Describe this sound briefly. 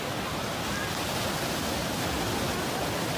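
Sea surf breaking and washing up the sand, a steady rush of wave noise.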